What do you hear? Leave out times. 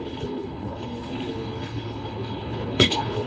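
Metal blacksmith's tools clanking against a steel bench vise and each other.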